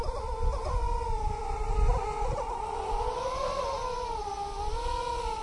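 Racing quadcopter's 2600 kV brushless motors and propellers whining, the pitch wavering up and down with the throttle and rising and falling once about halfway through. A gusty low rumble of wind on the microphone runs underneath.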